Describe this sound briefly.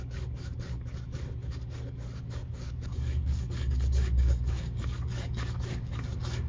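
A small square of sandpaper rubbed by hand in quick back-and-forth strokes along the top edge of a leather handbag, sanding down the worn edge to prepare it for a fresh edge coat.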